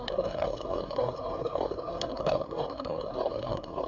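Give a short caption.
Bicycle ride noise picked up by a bike-mounted camera.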